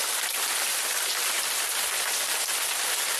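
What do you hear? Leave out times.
Steady rain falling: an even hiss with scattered tiny drop ticks.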